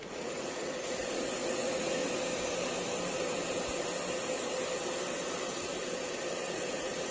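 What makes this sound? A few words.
hair dryer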